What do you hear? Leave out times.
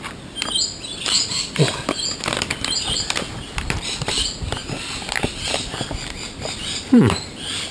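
Thick foil paydirt pouch crinkling and rustling as it is handled, cut open and pulled apart, with scattered small clicks and taps.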